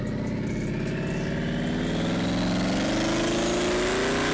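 Twin-turbo Ford Mustang engine revving up slowly, its pitch climbing steadily for about three seconds and then holding high.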